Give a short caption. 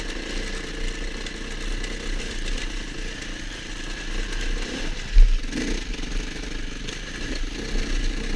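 KTM enduro motorcycle engine heard from on the bike while riding a rough lane.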